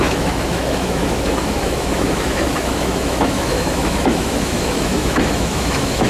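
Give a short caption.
Steam-hauled heritage train running along the line, heard from a carriage window: a steady rumble and rattle of the coaches' wheels on the track, with occasional clicks at rail joints.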